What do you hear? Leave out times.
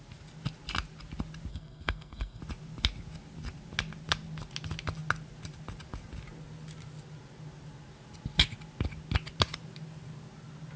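Pressed powder makeup being scraped and crushed out of its plastic compact with a small metal tool: dry scratching and crumbling, with many sharp clicks and ticks of the tool and the plastic case.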